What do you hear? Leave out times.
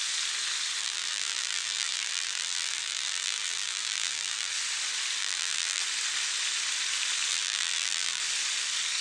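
Flour-dredged fish pieces frying in hot oil in a pan, giving a steady, even sizzle.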